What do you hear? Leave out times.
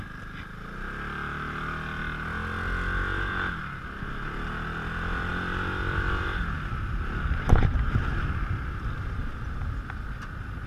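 Yamaha X-Max 400 scooter's single-cylinder engine through an Akrapovic exhaust, pulling away and riding, the revs rising and falling with the throttle, with road and wind noise.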